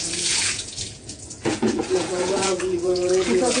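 Water poured from a plastic mug over a wet dog's back, splashing and running off onto concrete, with one pour at the start and another near the end.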